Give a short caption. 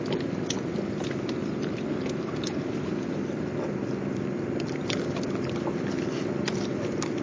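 Small boat's motor running steadily, heard from aboard, with scattered light knocks and clicks.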